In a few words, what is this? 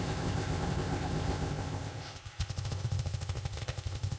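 snowmobile engine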